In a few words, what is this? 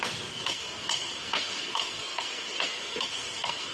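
ticking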